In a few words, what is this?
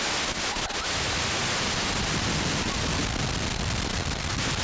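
radio static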